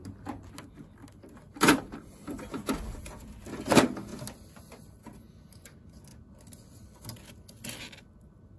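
Plastic power-supply cable connectors being unplugged and handled inside a server chassis: two sharp clacks about one and a half and three and a half seconds in, with lighter clicks and cable rustling around them.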